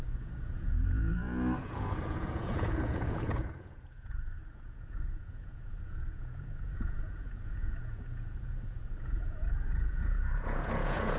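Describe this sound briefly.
ATV engine running low and steady while wading through deep floodwater.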